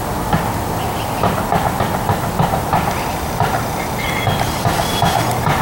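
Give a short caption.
A crow's beak tapping and pecking on a metal birdbath while it feeds.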